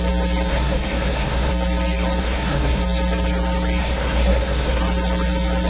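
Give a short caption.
Steady electrical mains hum with a buzzing stack of overtones over a background hiss, unchanging in level.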